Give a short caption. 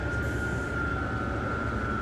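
Heavy diesel engine of an amphibious military bridging vehicle running loud and steady under load as it drives through the water and up out of the river, with water churning around the hull.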